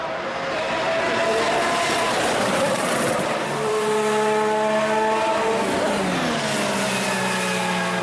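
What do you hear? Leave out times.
Formula One cars running past on track. The engine note climbs and drops back in steps through the gear changes.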